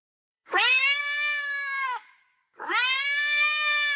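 Domestic cat meowing twice: two long, drawn-out meows, each sliding up at the start, held for about a second and a half, and dropping off at the end. The second begins about three seconds in.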